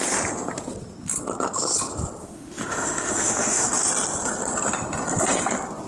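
A six-wheeled rover robot's rubber tyres crunching and scrabbling over gravel and pine needles as it drives up to a log pile, with a few sharp clicks about a second in. A high whine swells and fades through it.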